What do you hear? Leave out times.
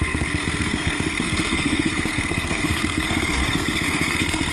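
Dirt bike engines idling steadily.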